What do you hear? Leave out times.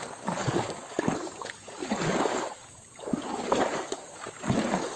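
Shallow muddy pool water splashing and sloshing in irregular surges as people wade in it and churn it with their hands while groping for fish.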